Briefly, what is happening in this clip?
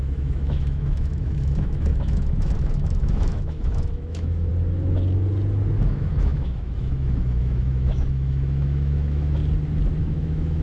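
Peugeot 205 XS's 1.4-litre carburetted four-cylinder engine, heard from inside the cabin.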